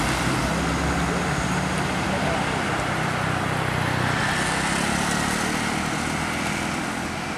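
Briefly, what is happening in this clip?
Diesel engines of large buses running as they drive past close by, one after another, with road noise.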